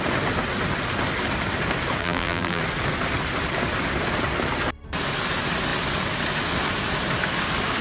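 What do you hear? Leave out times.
Heavy hail pelting down.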